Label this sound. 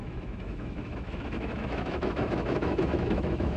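car wash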